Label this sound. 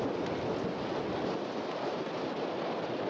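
wind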